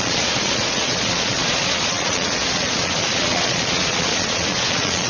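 Waterfall pouring over rock into a plunge pool: a steady, even rush of falling water.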